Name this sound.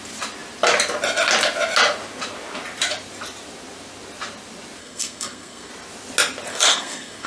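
scissors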